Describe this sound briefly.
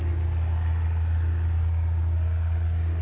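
An engine running steadily with a loud, low, even drone.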